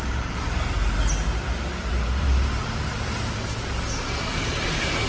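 Low, steady rumble of road traffic, a little heavier in the first half.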